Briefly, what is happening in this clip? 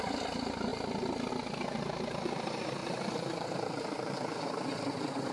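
Helicopter flying low overhead.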